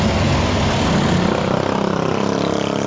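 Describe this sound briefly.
Heavy diesel trucks climbing a steep grade: a continuous engine drone with a strong low rumble and a higher whine that wavers in pitch.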